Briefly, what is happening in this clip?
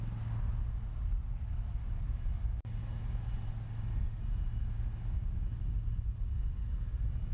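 Wildcat military helicopter's turbine engines and rotors running with a steady low hum and a thin high turbine whine.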